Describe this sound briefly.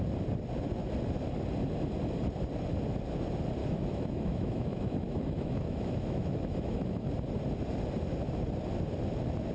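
Steady wind rush over a helmet-mounted camera's microphone at road speed on a Honda ST1300 touring motorcycle, with the bike's engine and tyres underneath. The noise is loud, low and unbroken, with no gear changes or revs standing out.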